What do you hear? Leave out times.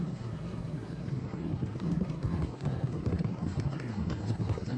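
Hoofbeats of many horses galloping together, a dense and continuous run of thuds.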